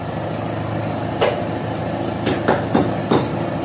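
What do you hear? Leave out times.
Compressed air running through a hose into a steel LPG cylinder under water for a leak test: a steady hiss and hum with metal clinks.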